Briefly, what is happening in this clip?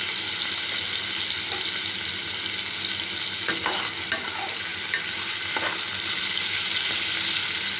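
Prawns and cubed potatoes sizzling steadily in hot oil in a kadai, with a metal spoon scraping and clicking against the pan now and then as they are stirred.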